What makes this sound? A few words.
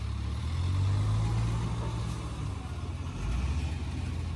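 truck engine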